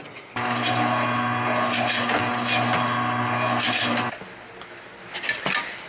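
Electric deli meat slicer running for about four seconds: a steady motor hum with scraping strokes as the circular blade cuts smoked beef into thin slices. It starts and cuts off suddenly, followed by a few light clicks.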